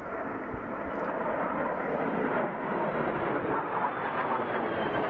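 Jet noise from JAS 39 Gripen fighters' single Volvo RM12 turbofans as the formation flies overhead, a steady rush growing louder, with a faint high whine falling in pitch in the second half.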